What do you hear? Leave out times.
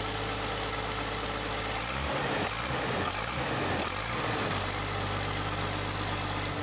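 Isuzu 6BD1-T six-cylinder turbo diesel engine running steadily on an engine stand.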